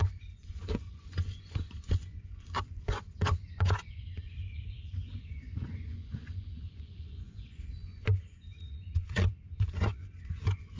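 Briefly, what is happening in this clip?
Quick series of sharp knocks and taps over a low rumble, from stones and clay being handled and set around the rim of a dug tandoor pit.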